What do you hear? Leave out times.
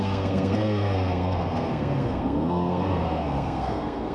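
Two-stroke enduro motorcycle engine revved hard in repeated bursts, its pitch climbing and dropping several times, as the rider fights to get the bike over a log step.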